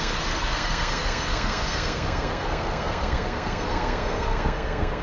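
Semi truck's diesel engine idling in an enclosed loading-dock bay: a steady rumble with a broad hiss over it.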